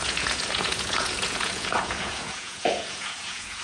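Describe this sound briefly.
Breaded chicken drumsticks deep-frying in a wok of hot oil: a dense crackling sizzle, with occasional sharp knocks of a metal slotted skimmer stirring them.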